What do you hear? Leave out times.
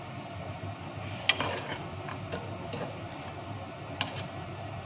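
Wooden spatula knocking and scraping in a frying pan as halloumi cubes are turned in hot oil, over a faint steady sizzle.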